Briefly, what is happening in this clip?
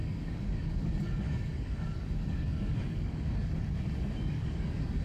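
Empty BNSF coal train rolling past: a steady, loud rumble and clatter of freight cars on the rails. Faint high tones come and go.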